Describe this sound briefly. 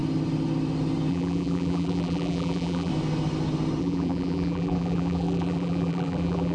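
Circular sawmill running steadily on its engine, a constant drone with overtones.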